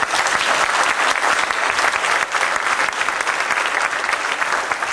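Crowd of students applauding: dense, steady clapping.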